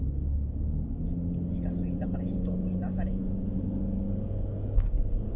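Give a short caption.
Car engine and road noise heard from inside the cabin while driving, a steady low rumble.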